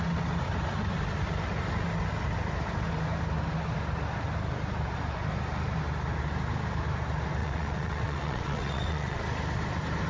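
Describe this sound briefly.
Triumph Trophy SE's 1215 cc three-cylinder engine idling steadily.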